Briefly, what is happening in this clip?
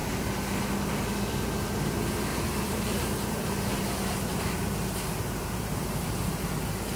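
A steady engine hum under a constant hiss.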